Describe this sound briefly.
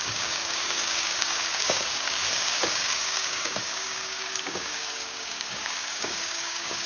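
Diced vegetables sizzling as they sauté in a pan on maximum heat, with a steady hiss. A wooden spoon stirs them, knocking now and then against the pan.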